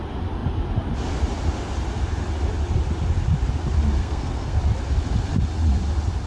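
Small waves washing up a sandy shore, with wind rumbling on the microphone. About a second in, the surf's hiss turns brighter and stays so until near the end.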